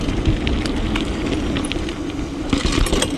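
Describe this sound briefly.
Mountain bike riding noise: tyres rolling with rushing air, and the chain and bike parts rattling and clicking over bumps.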